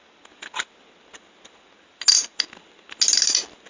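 Astro Pneumatic 3/8-inch wobble-head ratchet being worked by hand, its pawl clicking. A few faint clicks come first, then a loud cluster of clicks about two seconds in, a quick run of ratcheting clicks a second later, and one more click at the very end.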